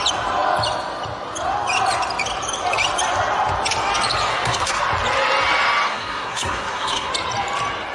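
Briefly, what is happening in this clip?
Basketball game sound in an arena: a ball bouncing on the hardwood court and short sharp court noises over a steady crowd murmur.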